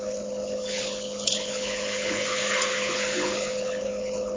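Two small sharp clicks, about a second and a half and three seconds in, as small phone parts are handled, over a soft rustle and a steady electrical hum.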